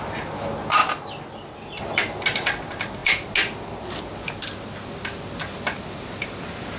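Scattered sharp metallic clicks and taps as a model diesel engine crankcase casting is fitted into a lathe fixture and clamped by hand; the loudest two come about three seconds in.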